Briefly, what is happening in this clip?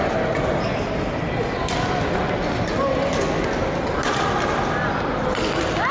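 Badminton rally in a large hall: sharp racket-on-shuttlecock hits and sneakers squeaking on the court floor, over a steady murmur of voices.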